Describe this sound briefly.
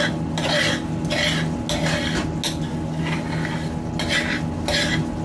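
A spoon scraping and clicking against a non-stick frying pan as coconut milk is stirred, the milk sizzling and bubbling as it is cooked down into a topping.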